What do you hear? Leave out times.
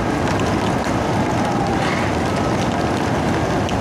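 Steady rain falling, an even patter with scattered small ticks of drops, and a faint steady tone running underneath.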